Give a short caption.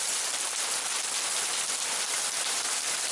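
Steady rain falling, an even hiss with a fine patter of drops that stays level throughout.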